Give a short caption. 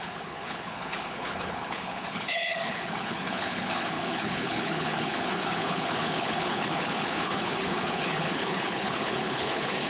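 Electric passenger train passing, wheels clattering over the rail joints.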